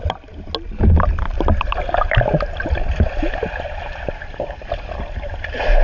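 Underwater sound of a swimming pool heard through a submerged action camera: muffled water movement with scattered bubbly pops and clicks. A loud low thump comes near the end.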